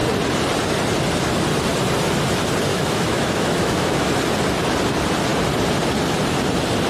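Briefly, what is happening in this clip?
Ocean surf breaking over a rocky shore, a steady, even rush of water and spray.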